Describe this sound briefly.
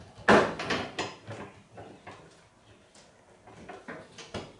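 Knocks and clunks of tow-behind sprayer parts being handled and set down during assembly.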